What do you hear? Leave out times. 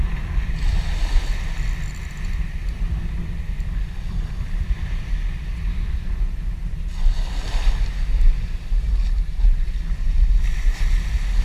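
Wind buffeting the microphone in a steady low rumble.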